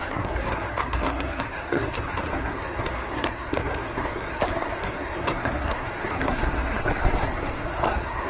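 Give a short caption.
Heavy rain falling steadily, under scattered close-up clicks and smacks of chewing and eating by hand.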